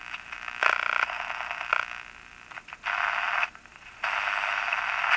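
Panasonic R-111 AM transistor radio's small speaker giving out bursts of static: a short buzz about a second in, then two longer stretches of hiss in the second half. The noise is interference that the owner puts down to the camera and computer running nearby.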